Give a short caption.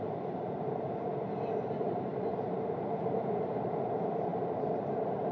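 Shinbundang Line subway train running at speed through a tunnel, heard from inside its last car: a steady, loud rumble of wheels on rail and running gear, with a steady hum.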